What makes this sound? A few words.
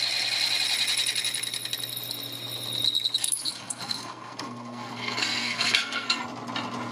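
drill press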